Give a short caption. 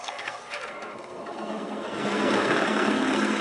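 Drill press motor running, its bit cutting a countersunk screw hole into a small wooden strip.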